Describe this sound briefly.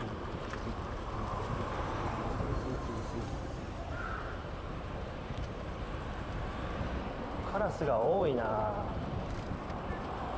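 Steady street-traffic noise with wind buffeting the microphone, heard while riding along a city road among cars and trucks.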